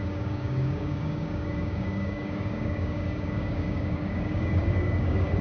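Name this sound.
tram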